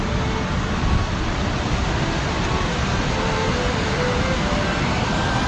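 Steady rush of a large river waterfall, with water pouring over the falls.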